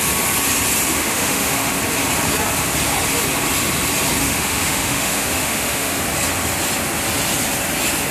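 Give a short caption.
Steady machine noise of a double-head laser cutting machine at work, its two heads moving over the sheet as they cut, with a few faint steady hums in the noise.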